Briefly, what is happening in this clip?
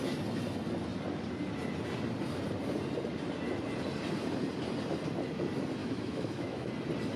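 Freight train cars rolling past in a steady rumble.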